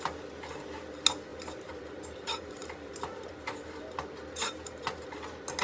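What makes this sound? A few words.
stirring utensil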